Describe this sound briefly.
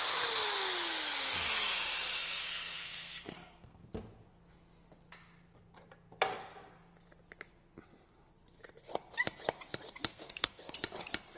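Milwaukee rotary hammer drilling a 16 mm hole into a perforated clay brick in rotary-only mode, without hammer action, so as not to break the brick's thin webs; a steady motor whine under the noise of the bit cutting.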